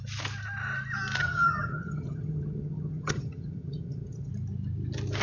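A rooster crows once early on, one drawn-out call, while corn stalks and husks rustle and snap as ears are picked by hand, with one sharp snap about halfway through. A steady low hum runs underneath.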